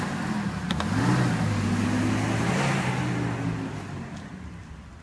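Mercedes-Benz W124 estate car's engine accelerating, its pitch rising about a second in, then holding and fading away over the last couple of seconds. Two sharp knocks come in the first second.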